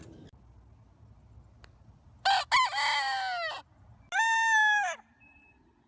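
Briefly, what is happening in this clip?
Roosters crowing.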